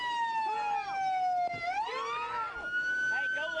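Police car siren on its wail setting, one slow sweep falling for about two seconds and then rising again, loud and steady throughout.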